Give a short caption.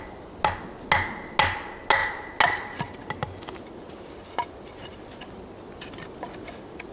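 A small axe being driven into an upright log with a wooden baton to split it.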